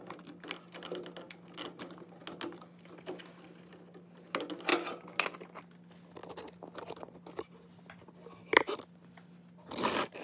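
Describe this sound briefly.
Clicks, taps and rustling of plastic as the microwave's control panel is handled and fitted back into the chassis.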